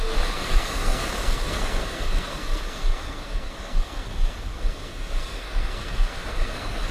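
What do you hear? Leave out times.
Surf breaking and washing around on a beach, with strong wind rumbling on the microphone.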